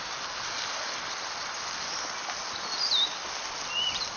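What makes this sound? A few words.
frying pan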